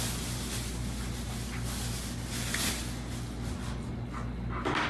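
Thin clear plastic bag crinkling now and then as it is handled, with a brief louder burst of noise near the end.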